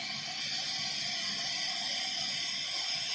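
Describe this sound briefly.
Steady hissing noise without breaks or pauses.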